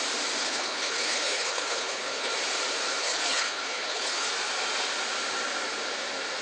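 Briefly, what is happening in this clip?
Airbus A330-243's two Rolls-Royce Trent 700 turbofans at taxi power.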